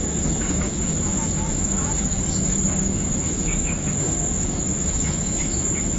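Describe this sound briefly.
Crickets trilling steadily at a high pitch over a low rumble of distant traffic.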